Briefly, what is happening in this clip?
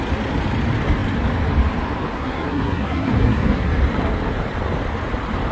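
Road traffic.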